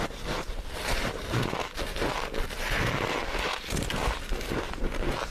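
Dry freezer frost being bitten and chewed: a run of irregular crunches.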